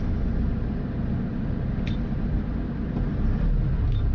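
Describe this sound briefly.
Hyundai Porter's diesel engine idling steadily, heard inside the cab.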